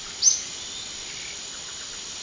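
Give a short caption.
Tropical forest ambience: a steady high insect drone.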